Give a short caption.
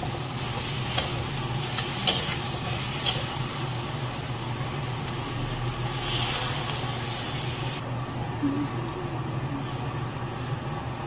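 Bamboo shoots and meat sizzling in a wok while a metal spatula stirs and scrapes, with sharp clicks of the spatula striking the pan.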